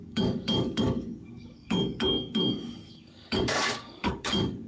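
A hammer striking a car's rear hub and bearing assembly, about ten sharp metal-on-metal blows in irregular groups, some with a short ring, knocking the unbolted hub loose; the heaviest blow falls about three and a half seconds in.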